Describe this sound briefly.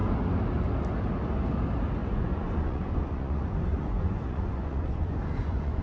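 Steady outdoor background noise: a heavy, even low rumble with a hiss above it, no separate events.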